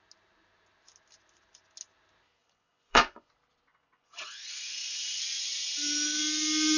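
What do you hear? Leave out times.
Light clicks and taps of tools and parts being handled.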